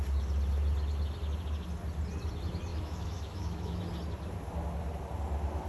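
Honeybees humming over an open hive, a low drone that comes and goes over a steady low rumble, with faint high chirps partway through.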